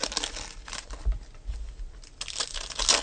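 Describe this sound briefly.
Foil trading-card pack wrappers crinkling and tearing open by hand, in several separate bursts of rustling.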